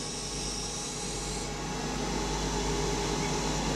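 Small CNC lathe running at 3000 rpm while a 9 mm stub drill cuts into a spinning Delrin (acetal) bush. A high cutting hiss stops after about a second and a half, leaving the steady sound of the spindle and machine running.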